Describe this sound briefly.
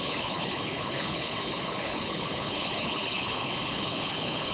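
Gas torch flame burning with a steady hiss while heating a copper pipe joint for soldering.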